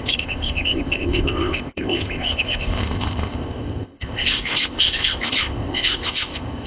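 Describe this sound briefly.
A group of caged zebra finches calling.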